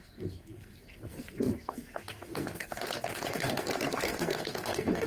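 A small group of people clapping, starting about one and a half seconds in, building quickly, and stopping near the end.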